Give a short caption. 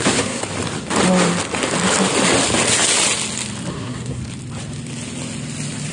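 Plastic wrapping and bags crinkling and rustling as hands dig through a packed bag.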